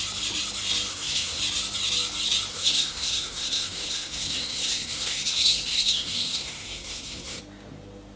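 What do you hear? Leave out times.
Steel kitchen knife blade being stroked back and forth across a wet 1000-grit water stone.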